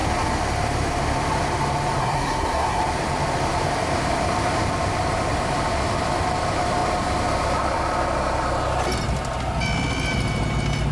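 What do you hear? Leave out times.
Cessna 172SP's four-cylinder Lycoming engine and propeller heard inside the cabin through the final approach and landing.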